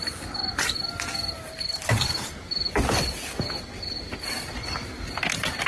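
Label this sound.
cricket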